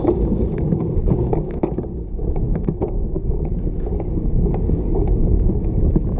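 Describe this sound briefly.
Riding noise from a cyclocross bike going hard at speed: a steady rush of wind buffeting the bike-mounted camera's microphone, with tyre rumble and frequent rattling clicks from the bike.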